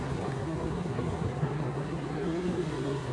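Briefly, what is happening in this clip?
Ship machinery running in a steady low drone, with a few held low tones that do not change.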